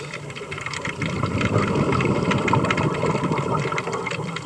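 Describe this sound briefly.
Underwater scuba breathing.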